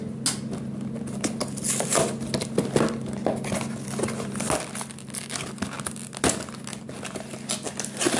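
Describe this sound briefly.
Plastic wrappers of individually packed Orion Choco Pie cakes crinkling as they are pulled out of their cardboard box and dropped on a table, with tearing and handling of the cardboard box and scattered sharp clicks. A steady low hum runs underneath.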